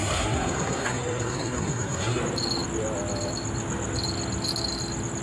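Insects trilling steadily, a continuous high pulsing trill with a second buzzing call that comes and goes, over a low even rumble.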